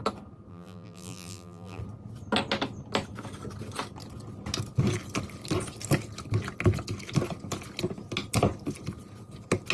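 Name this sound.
frying food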